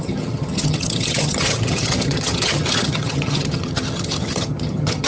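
Paper crinkling and rustling as it is handled, with a few sharper crackles; the loudest comes about two and a half seconds in.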